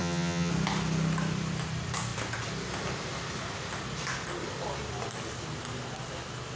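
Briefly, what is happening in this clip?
Table tennis rally.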